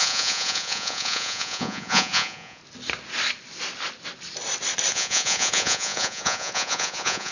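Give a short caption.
Handling food on a wooden cutting board: shredded cheese sprinkled over burrito fillings with faint soft taps.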